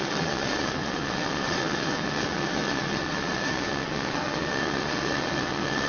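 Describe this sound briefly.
Welding-wire coiling machine running steadily.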